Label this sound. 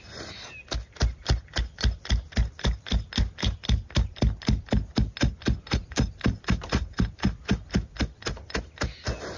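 brick on gravel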